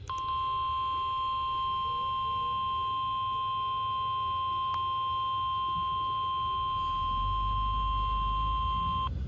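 A Midland NOAA weather radio's speaker sounds the steady 1050 Hz weather-radio alert tone for about nine seconds. The tone starts about half a second in and cuts off suddenly; it is the tone that activates receivers for the weekly test. A low rumble runs underneath and grows louder near the end.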